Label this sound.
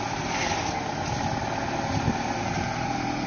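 truck engine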